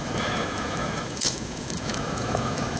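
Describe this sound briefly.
Small metal clicks and taps of a brass lock cylinder's pins and plug handled with steel tweezers while the Faultless cylinder is gutted. There are three sharp clicks.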